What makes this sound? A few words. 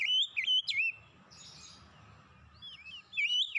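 magpie-robin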